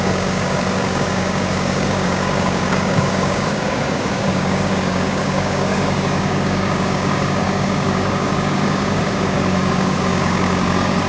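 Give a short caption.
JCB 3DX backhoe loader's four-cylinder diesel engine running steadily at low, even revs as the machine moves slowly along a dirt track.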